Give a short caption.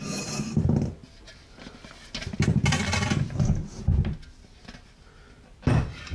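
Stainless steel mixing bowls handled as stiff dough is tipped from a large mixer bowl into another steel bowl: scraping and rubbing of metal and dough.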